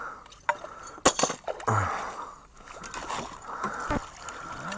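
Water splashing as a hooked fish is drawn alongside a boat and scooped into a landing net, with a few sharp knocks and clicks.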